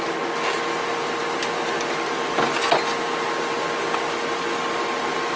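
Steady workshop hum and hiss with two faint steady tones, broken once by a sharp click about two and a half seconds in.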